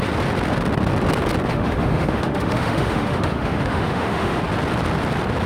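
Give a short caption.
Strong wind from a nearby tornado, a loud, steady rush with heavy low buffeting on the phone's microphone.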